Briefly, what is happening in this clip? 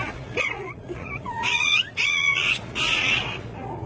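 A litter of young puppies whining and yipping in short, high-pitched, wavering calls, several overlapping, over a steady low hum.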